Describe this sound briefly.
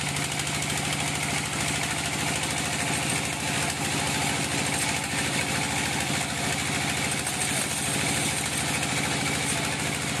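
Vertical band sawmill running, its blade cutting lengthwise through a log: a loud, steady mechanical noise with a low hum.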